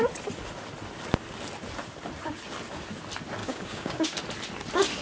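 Nine-day-old Golden Retriever puppies squeaking and whimpering: a couple of short high squeaks at the start and another small whine about four and a half seconds in, with soft rustling and one sharp click in between.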